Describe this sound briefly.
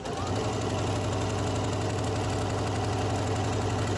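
Janome M7 sewing machine running steadily, stitching quilt patches in a chain.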